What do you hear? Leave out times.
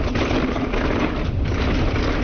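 Pivot Trail 429 mountain bike ridden down a trail: wind on the microphone and tyres rumbling over dirt, with many knocks and rattles as the bike takes hits, and a steady hum running under it.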